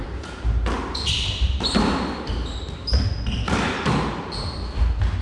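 Squash rally: the ball cracking off racquet strings and the walls in quick succession, about one hit every half second to second, with sneakers squeaking on the hardwood court floor between the shots.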